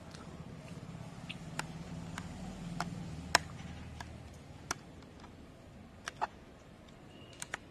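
Scattered sharp plastic clicks and taps, about a dozen at irregular times, from hands handling an Axor Apex Hunter full-face motorcycle helmet and working its top vent and visor.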